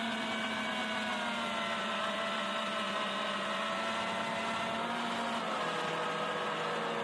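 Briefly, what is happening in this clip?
FPV quadcopter's brushless motors and propellers whining steadily, several tones drifting up and down in pitch together as the throttle changes.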